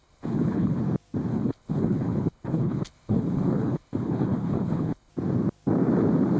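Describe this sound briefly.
Wind buffeting a camcorder microphone.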